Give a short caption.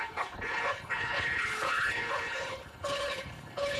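A bus's basuri telolet horn, a set of multi-tone air horns, playing a tune.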